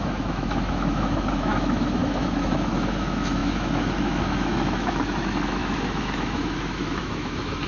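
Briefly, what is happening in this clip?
Remote-control toy crawler bulldozer running steadily as it pushes gravelly sand with its blade, a constant engine-like mechanical drone.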